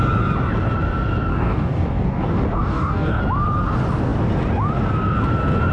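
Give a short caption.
Windstorm-model steel roller coaster train running through its tight curves.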